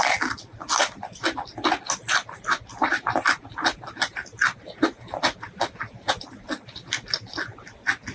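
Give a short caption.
Close-miked eating sounds: wet chewing and small mouth clicks.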